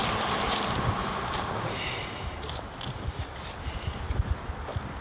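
Steady high-pitched drone of insects such as crickets in summer vegetation, over a low rumble of distant road traffic, with light rustling and a few soft knocks of someone walking through brush.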